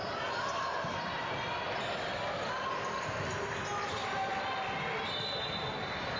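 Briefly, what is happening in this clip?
Basketball game play echoing in a large gym: a ball bouncing on the hardwood floor and distant voices of players and onlookers. There are bursts of short, high-pitched squeaks from sneakers on the court several times.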